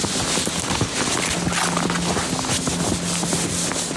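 Irregular crunching and scraping of snow and creek ice as a person moves over it.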